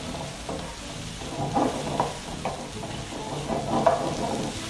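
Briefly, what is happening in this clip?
Spinach, mushrooms and garlic sizzling in oil in a non-stick frying pan while a wooden spatula stirs and scrapes them around, in many short, irregular strokes.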